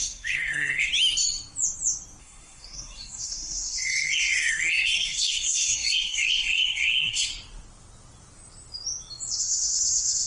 Blackbird in summer
A blackbird doing its thing in my garden this morning.
Sound Devices MixPre3 with FEL Pluggy XLR mics.
bird, birdsong, blackbird, england, english, field-recording, garden, loop, loopable, nature, uk